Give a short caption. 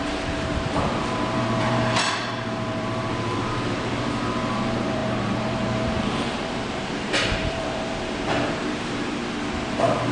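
Workshop background: a steady machinery hum with a few sharp knocks.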